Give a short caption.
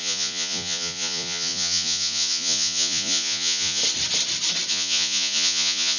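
Hand-sanding a wooden axe handle with abrasive cloth: a steady run of quick back-and-forth rasping strokes.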